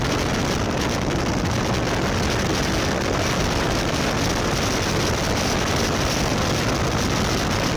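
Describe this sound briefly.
Honda CRF 250 Rally motorcycle riding at road speed, its single-cylinder engine running under loud, steady wind rushing over the bike-mounted phone's microphone.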